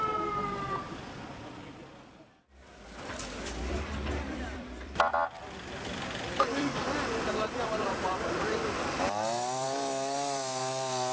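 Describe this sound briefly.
An ambulance siren.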